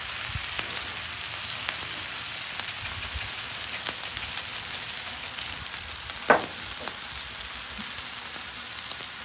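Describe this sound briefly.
Butter and avocado oil sizzling on a hot flat-top griddle, a steady hiss.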